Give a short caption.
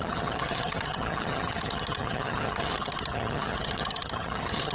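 A car engine running steadily at a low, even hum.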